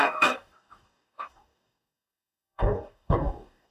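Kitchen clatter: two quick, ringing clinks of utensils or crockery, then a lighter clink a second later. Near the end come two heavy knocks about half a second apart, a knife chopping on a cutting board.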